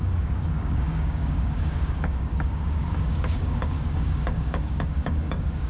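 Heavy cleaver chopping roast pork on a wooden chopping board: two chops near the start, then a run of about ten quick chops in the second half. Under it runs a steady low rumble of street traffic.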